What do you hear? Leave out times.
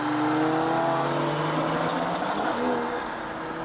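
A car engine revving hard.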